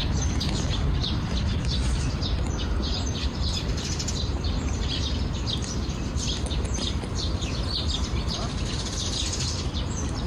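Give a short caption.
Small birds chirping on and off.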